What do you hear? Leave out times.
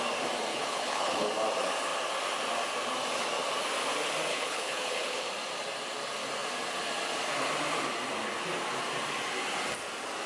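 Hand-held blow dryer running steadily, a loud rush of air with a faint motor whine, while it dries and sets gel in hair.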